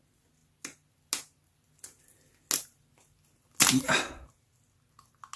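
Cooked crab shell being cracked and broken apart by hand: several sharp single snaps, then a louder, longer crunch about three and a half seconds in.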